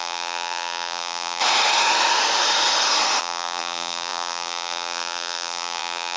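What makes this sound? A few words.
hair dryer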